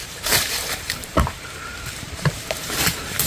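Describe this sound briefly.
Dry twigs snapping and dead leaves crunching underfoot as a person climbs through dry brush, an irregular scatter of sharp cracks and scrapes.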